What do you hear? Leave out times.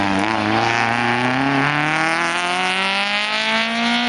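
Small hatchback race car's engine revving hard and falling back over and over as it is driven through a cone slalom, its pitch climbing under throttle and dropping on lifts and gear changes.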